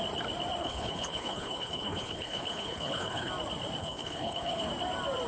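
Steady, rapidly pulsing high-pitched insect trill, with faint distant human voices calling out now and then.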